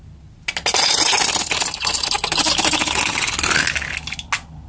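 Goo and trapped air spluttering out of the neck of a squeezed rubber balloon into a bowl: a dense crackling hiss of rapid pops lasting about three and a half seconds, fading out and followed by a single click.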